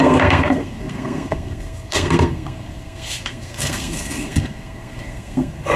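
Plastic blender jar handled and lifted off its metal motor base: a short loud burst at the start, then a few separate knocks and clicks.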